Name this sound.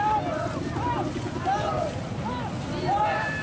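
shouting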